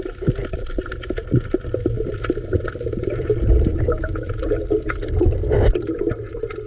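Seawater sloshing and gurgling close by, with a steady low rumble underneath and scattered small clicks.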